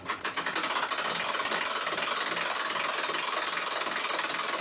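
Clock mainspring winder's ratchet clicking rapidly as a loop-end mainspring is let down. A few separate clicks speed up within the first second into a fast, steady rattle as the spring's tension runs out.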